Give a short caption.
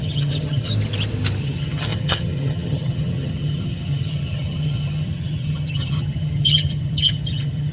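Budgerigars chirping in short, sharp clusters here and there, over a steady low rumble.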